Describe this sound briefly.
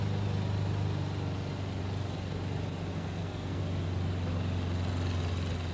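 Farm tractor engine running steadily as it hauls a loaded passenger trailer, a continuous low drone.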